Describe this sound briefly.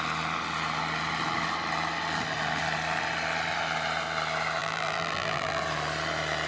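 Kubota M6040SU tractor's diesel engine running steadily under load as it works a wet rice paddy.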